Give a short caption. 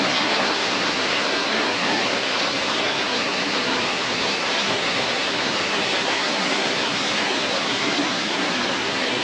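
Small canyon waterfalls pouring into a rock pool.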